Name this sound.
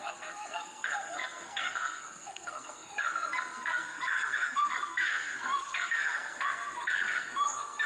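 wood-rail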